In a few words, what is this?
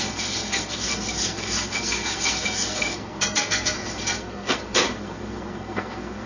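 pot stirring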